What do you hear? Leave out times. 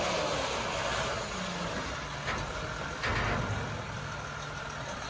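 Volvo A40G articulated dump truck's diesel engine running as the truck drives, its pitch rising and falling several times with throttle and gear changes.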